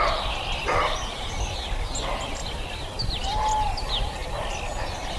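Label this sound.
bird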